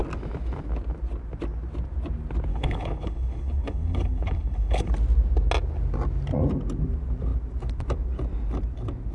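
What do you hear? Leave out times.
Hand screwdriver working out the radio's mounting screws in a car dashboard: a run of small irregular clicks and taps of metal on metal and plastic, over a steady low rumble.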